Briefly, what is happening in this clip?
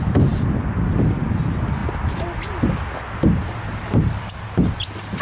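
A child sliding down an enclosed plastic tube slide.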